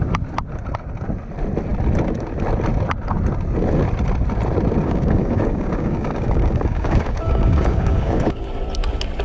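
Wind buffeting the microphone over the rattle and rumble of a mountain bike descending a rough, stony dirt trail, with scattered sharp clicks. About eight and a half seconds in, the rumble drops as the bike rolls onto a smoother gravel track.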